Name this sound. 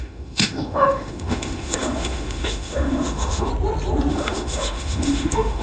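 knocking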